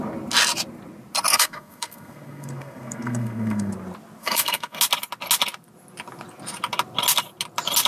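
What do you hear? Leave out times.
Sharp metallic clicks and clinks, coming in several quick clusters, as a steel spade drill bit is handled on a wooden surface and a small pointed tool taps and scrapes on its blade.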